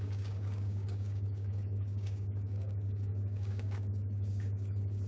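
A loud, steady low hum runs throughout and drowns most else. Over it comes faint rustling of folded paper lottery tickets as a hand rummages in a glass jar.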